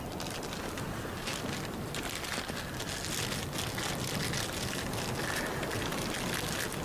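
Small clear plastic bag crinkling as it is handled and opened between the fingers, a dense run of crackles through the middle, over a low steady background hiss.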